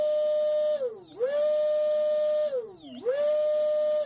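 Brushless RC boat motor running on a 90 A ESC, turning its flex drive cable out of the water: a steady high whine that twice drops away and climbs straight back up as the throttle is eased off and reapplied. It sounds good, running smoothly.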